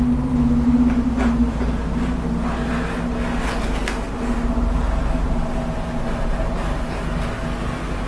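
A rotary cutter rolling along a metal straight edge, slicing through several folded layers of a cotton bed sheet on a glass board, with a few faint clicks. A steady low hum runs underneath.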